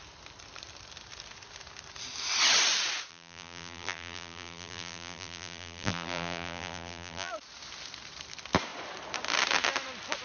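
Firework rockets launching: a loud rushing whoosh about two and a half seconds in, then sharp single bangs about four, six and nine seconds in as rockets burst overhead, and another launch whoosh near the end.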